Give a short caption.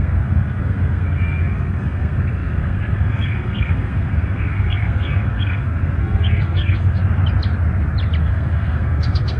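Wild birds chirping and calling in short, scattered notes over a steady low rumble.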